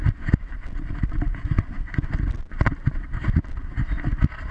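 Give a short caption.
Rumbling, rubbing handling noise from a GoPro in its housing strapped to a walking dog's harness, with frequent small knocks as the dog moves.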